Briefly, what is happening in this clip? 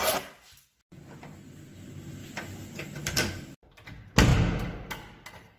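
Keys rattling and a key turning in a door lock, with clicks and knocks from the lock and lever handle.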